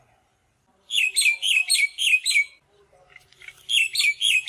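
A bird singing: a quick run of repeated downward-slurred notes, about four a second, that stops and then starts again about a second later.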